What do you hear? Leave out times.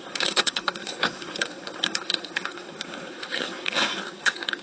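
Scattered light clicks, taps and knocks of hands handling a plastic refrigerator control-board housing and pushing it up into its mount under the fridge.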